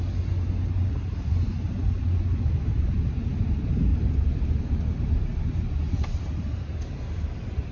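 Steady low rumble of a vehicle running, heard from inside the car's cabin, with a faint click about two-thirds of the way through.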